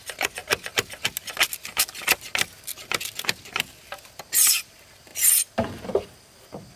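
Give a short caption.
Bamboo and wood knocking and scraping under hand work: irregular runs of sharp taps and clicks, with a few louder knocks between them.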